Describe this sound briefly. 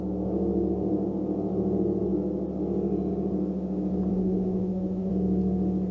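A 36-inch gong played continuously, giving a dense drone of many overlapping low tones with one strong steady hum under them.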